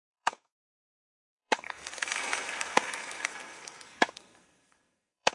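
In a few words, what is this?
applause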